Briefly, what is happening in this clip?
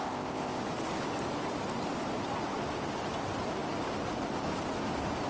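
Sea surf washing steadily around coastal rocks.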